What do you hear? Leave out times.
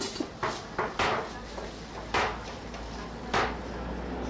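Heavy chopping knife chopping a mackerel tuna loin into chunks, the blade striking through the fish into the cutting board. Sharp, irregular chops.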